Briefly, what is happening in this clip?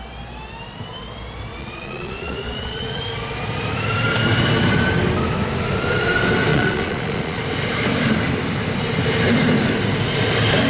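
Electric multiple unit passing at speed. A rising electric whine comes from its drive as it approaches.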